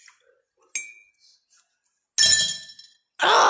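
A metal teaspoon clinking against a ceramic mug of milk tea: a few light taps, a sharp ringing clink about a second in, then a much louder clatter with ringing about two and a half seconds in.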